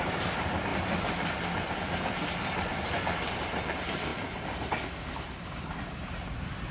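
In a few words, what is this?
train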